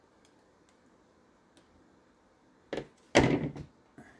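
Hand tool and small nitro engine knocking on the workbench while the collet is worked off the crankshaft: faint ticks, then two dull knocks about three seconds in, the second louder and longer, followed by a light click.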